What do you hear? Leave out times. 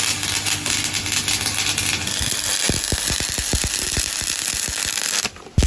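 Stick (shielded metal arc) welding on steel: the arc of a coated electrode crackling and sizzling steadily as a bead is run.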